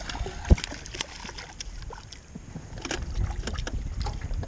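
Small fishing boat sounds while a hooked fish is reeled in: irregular knocks and clicks over a low rumble of wind and water, getting busier in the last couple of seconds.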